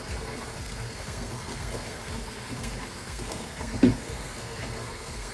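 Kitchen faucet running steadily into the sink as a dog is washed under it, with one brief louder sound about four seconds in.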